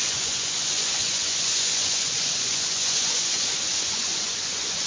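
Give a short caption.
Water of a partly frozen waterfall pouring down its ice-covered face: a steady, even rushing hiss.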